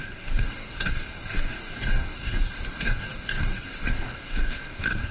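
A hiker's footsteps on a dirt forest track, a steady walking rhythm of about two steps a second, each step a soft thump with a light click.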